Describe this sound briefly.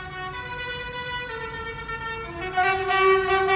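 Tractor horns honking in long, overlapping blasts at several pitches as a convoy of tractors drives past, over the low running of their diesel engines.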